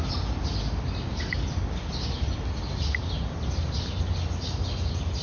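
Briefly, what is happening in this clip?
Small birds chirping in short, quick calls throughout.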